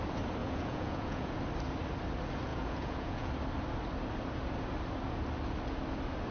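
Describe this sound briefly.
Street traffic: cars passing on a town street, a steady road noise with a low rumble.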